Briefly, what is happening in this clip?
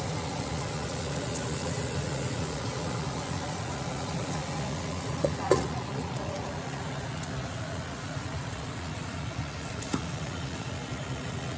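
Hamburger steaks frying in a lidded non-stick frying pan on an induction hob: a steady hum and hiss.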